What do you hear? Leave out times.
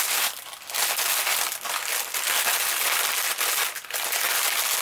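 Clear plastic packaging bag crinkling in irregular bursts as hands pull it open and handle the small drill bags inside.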